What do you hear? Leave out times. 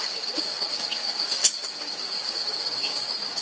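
Forest insects chirring steadily in a high, fast-pulsing trill.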